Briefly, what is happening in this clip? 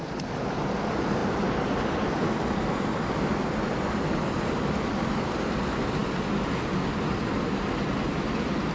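Steady rushing of creek water running over rocks.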